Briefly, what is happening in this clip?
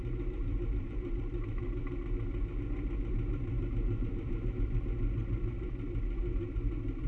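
Motorcycle engine running under way with road noise.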